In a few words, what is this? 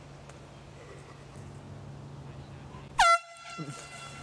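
air horn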